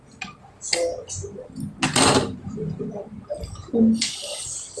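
Spoons and forks clinking and scraping on plates during a meal, with one loud clink about two seconds in.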